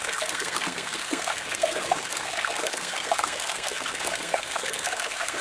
stream finland2
A small stream in the woods of Finland.
Quite bubbly and vivid.
field-recording, ambient, stream, nature, river, water